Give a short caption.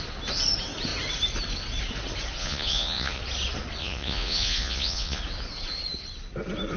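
Many small birds chirping and calling over one another, high-pitched and overlapping, above a steady low rumble.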